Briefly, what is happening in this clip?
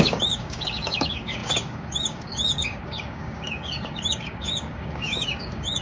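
A group of Silkie chicks peeping continuously, many short high peeps overlapping one another.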